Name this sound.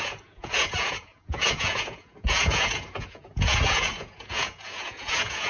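scraping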